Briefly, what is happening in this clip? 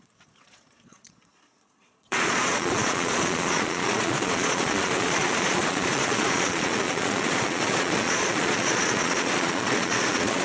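Loud wind rushing over the microphone of a moving motorcycle.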